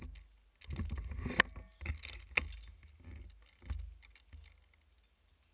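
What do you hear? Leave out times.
Steady wind rumble on a head-mounted action-camera microphone while walking.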